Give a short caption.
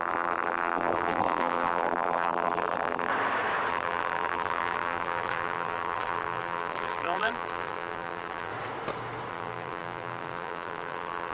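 A car driving past at close range.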